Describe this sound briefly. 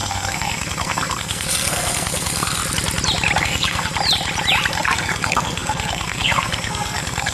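Water pouring from a pipe and splashing over a small plastic toy tractor as it is rinsed, over a steady low hum.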